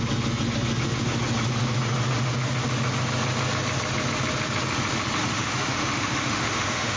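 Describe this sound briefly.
1987 Chevrolet Caprice V8 engine idling steadily after a fresh start. It was started to show a knock that the owners are not sure of: it could be a rod knock, or ticking from an exhaust leak at the headers.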